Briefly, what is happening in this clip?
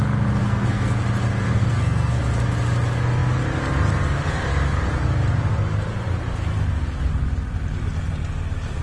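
Off-road vehicle engine running under load, its pitch rising and falling as it revs, over a steady rush of tyre and wind noise.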